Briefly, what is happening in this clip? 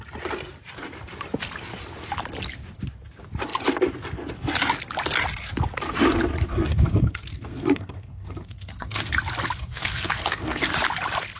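Wet squelching and sloshing of feet moving through soft tidal mud and shallow water, mixed with a long-handled metal crab hook being jabbed and dragged through the mud. Irregular splashes, sucks and scrapes come one after another.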